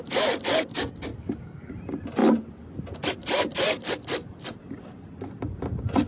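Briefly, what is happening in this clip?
Cordless drill/driver driving the mounting screws of an outlet into an electrical box, in four short bursts of rapid clicking.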